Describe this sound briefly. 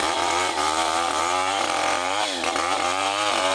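Old Stihl 070 two-stroke chainsaw running under load, ripping lengthwise along a log.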